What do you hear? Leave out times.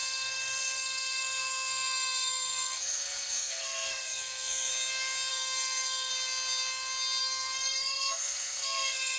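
Handheld rotary tool with a small drill bit, drilling into a wooden blank clamped in a vise.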